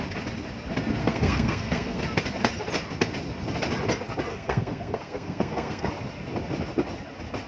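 Passenger train coach running along the track: a steady rumble with irregular sharp clicks and knocks from the wheels on the rails.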